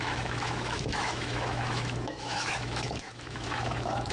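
Sauced lo mein noodles being mixed by hand in a stainless steel bowl: irregular wet squishing and rustling, with a few sharp clicks.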